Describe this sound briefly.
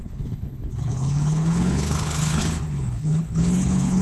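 Heavy off-road truck loaded with firewood grinding through soft mud, its engine revving up and down again and again under load.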